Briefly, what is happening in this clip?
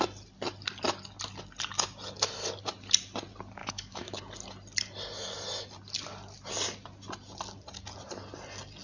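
Close-miked eating: crunchy bites and chewing, with wet mouth and lip sounds, as a man eats chicken biryani by hand.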